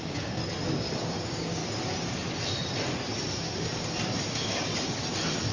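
Teams of draft horses pulling show wagons on arena sand: a steady rumble of rolling wagon wheels with harness hardware jingling.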